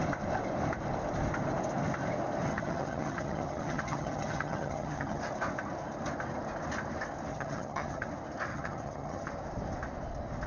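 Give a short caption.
A John Deere small square baler and a bale stacker running behind a tractor.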